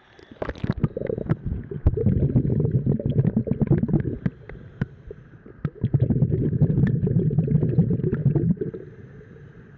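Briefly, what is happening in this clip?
A scuba diver's exhaled breath bubbling out of the regulator, heard underwater.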